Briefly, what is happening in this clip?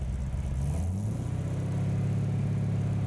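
Exhaust of a C3 Corvette's 454 big-block V8 through Magnaflow mufflers with an H-pipe crossover, on a partially warmed-up engine. It idles at a steady, slightly raised speed.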